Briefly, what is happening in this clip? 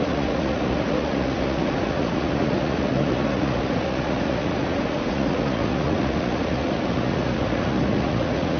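Jet airliner engines running, a steady, unbroken noise that holds at one level throughout.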